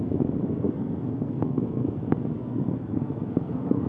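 Distant roar of space shuttle Atlantis's solid rocket boosters and main engines during ascent: a steady low rumble with a few faint crackles.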